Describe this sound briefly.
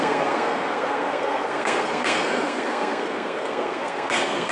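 A TGV Réseau trainset rolling slowly past.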